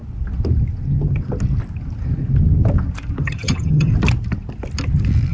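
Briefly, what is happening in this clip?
Water and hull noise from a fishing kayak on the sea.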